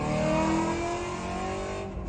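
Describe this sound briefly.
Shelby GT350R's 5.2-litre flat-plane-crank V8 running, heard from inside the cabin.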